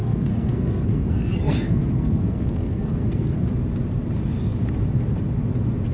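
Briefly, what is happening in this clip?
Steady low rumble inside the cabin of an Airbus A330-300 on final approach: its Rolls-Royce Trent 772B engines running at approach power, with airflow over the extended flaps.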